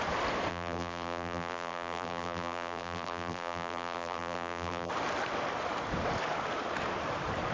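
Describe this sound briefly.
Steady rushing noise of choppy open water and wind, with small scattered splashes.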